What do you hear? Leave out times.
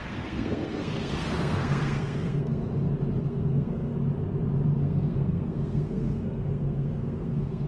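Car engine and road noise heard from inside the cabin while driving, a steady low hum.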